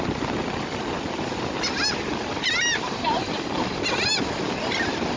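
Seagulls calling overhead in three short runs of calls, the loudest about two and a half seconds in, over a steady hiss of wind and surf.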